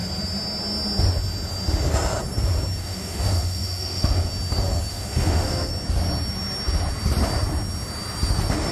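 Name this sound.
jet engine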